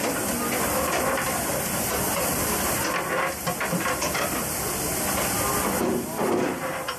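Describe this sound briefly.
Steady hiss of steam at a JNR Class C62 steam locomotive, with scattered metallic knocks.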